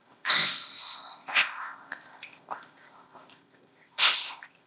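Wet, squishy sounds of fingers mixing rice with lentil dal on a plate, and of chewing, with a short slurp about four seconds in as a handful goes into the mouth.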